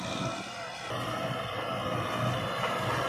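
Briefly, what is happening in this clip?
Farm tractor's diesel engine running steadily under load while tilling dry, cloddy ground with a rear implement.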